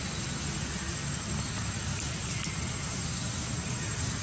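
Steady outdoor background noise: a low rumble with an even hiss, and two faint clicks about two and a half seconds in.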